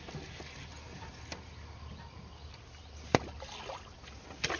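Fishing rod and reel being handled: faint rustling with two sharp clicks, the first past the middle and the second near the end.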